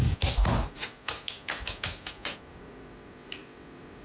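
Meat mallet pounding raw chicken breast through paper on a wooden cutting board: about a dozen blows, the first few heavy and dull, then quicker, lighter, sharper taps that stop after about two and a half seconds.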